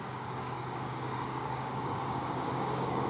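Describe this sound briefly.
Case IH Quadtrac 620's six-cylinder diesel engine running steadily under load while it pulls a cultivator through stubble. The engine grows louder as the tractor comes closer.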